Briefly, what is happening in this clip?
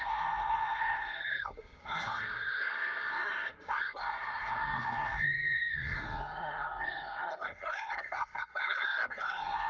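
A man and a woman screaming as a slingshot ride launches them.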